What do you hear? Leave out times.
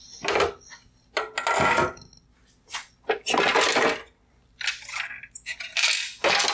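T20 Torx screws being driven out of a 2016–2019 GMC Sierra LED headlight's chrome bezel.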